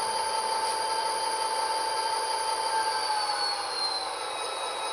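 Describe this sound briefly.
Model locomotive sound decoder playing an EMD diesel prime mover with a high turbocharger whine through a small sugar-cube speaker.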